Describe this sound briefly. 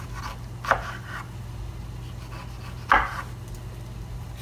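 Chef's knife slicing through a tomato on a bamboo cutting board.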